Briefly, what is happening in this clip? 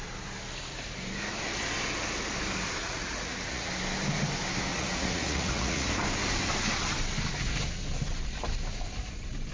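Car engine running with water rushing and splashing around it as the car drives through a flooded low-water crossing, heard from inside the car.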